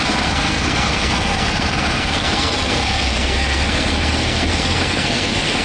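Steady outdoor background noise: a low rumble with a hiss over it, a little stronger about halfway through.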